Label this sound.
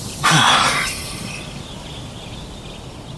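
sigh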